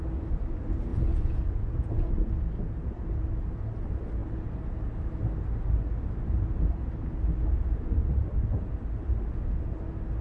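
Car driving at steady speed: continuous low road and engine rumble with a faint steady hum over it.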